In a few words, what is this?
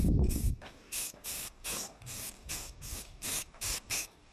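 spray can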